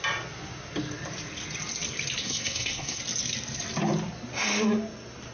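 Water running from a kitchen tap into a stainless-steel sink, a steady stream starting about one and a half seconds in.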